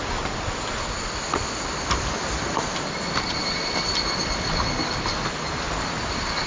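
Steady high-pitched insect buzzing, over a low rumble, with a few short sharp clicks in the first half.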